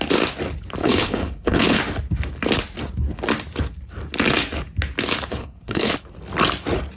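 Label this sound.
slime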